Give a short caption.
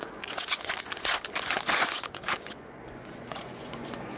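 Foil wrapper of a baseball card pack crinkling as it is torn open.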